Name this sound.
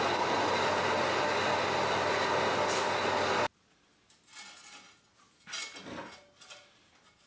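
milling machine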